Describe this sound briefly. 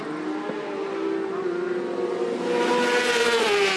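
Racing superbikes going past at speed.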